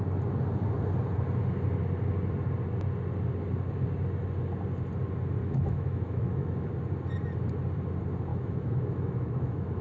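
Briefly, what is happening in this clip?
Steady road and engine rumble heard from inside a moving car's cabin at highway speed, with a few faint knocks.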